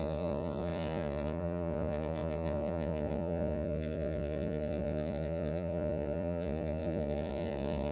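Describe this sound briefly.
Brass clockwork gear train of a kinetic sculpture running, giving off rapid fine ticking in spurts over a faint steady hum.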